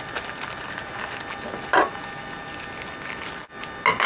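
Light rustling and handling of earbud headphones and their small plastic wrapping, with a short rustle about two seconds in. Near the end come two sharp knocks close together.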